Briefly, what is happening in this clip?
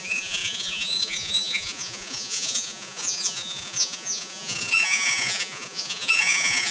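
Many birds calling and singing at once, a dense mix of short whistled and sliding notes, with a few louder sharp notes standing out.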